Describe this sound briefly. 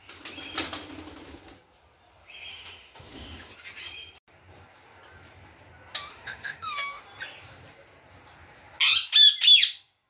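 Indian ringneck parakeets.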